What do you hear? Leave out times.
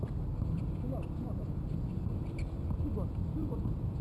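A basketball bouncing on an outdoor court during play, heard as irregular sharp thuds.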